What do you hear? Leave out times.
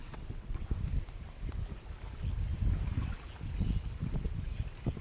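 Gusty wind buffeting the microphone over water lapping at the wharf, with a few light clicks.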